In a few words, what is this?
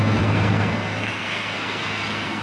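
motor vehicle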